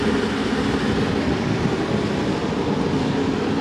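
Home-made waste-oil burner burning hard: a steady, even rushing noise with a faint low hum underneath.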